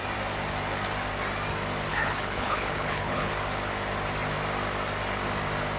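Steady watery hiss and light splashing in a shallow fish tub as a hand moves through the water, over a low steady hum.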